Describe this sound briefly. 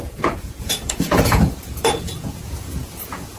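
Scattered clinks and knocks of stored items being handled and moved about inside a small wooden shed.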